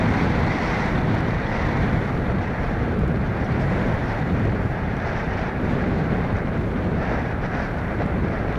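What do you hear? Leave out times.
Airflow rushing over the onboard camera of an EasyGlider Pro RC model glider in flight, a steady noisy wind rush that swells and eases.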